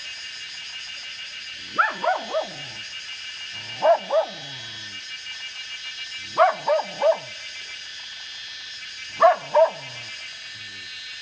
中路坑, 埔里鎮桃米里 - Cicada and Dogs barking
Cicada sounds, Dogs barking
Zoom H2n MS+XY